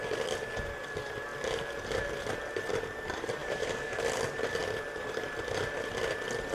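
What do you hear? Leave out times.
Electric hand mixer running steadily with a constant whine, its beaters creaming softened butter in a stainless steel bowl. Frequent irregular clicks come from the beaters knocking against the metal bowl.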